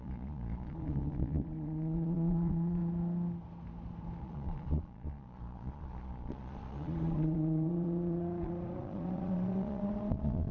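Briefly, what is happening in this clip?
Nissan 350Z's VQ35DE V6, breathing through Berk resonated test pipes in place of the catalytic converters, heard from inside the cabin while driving.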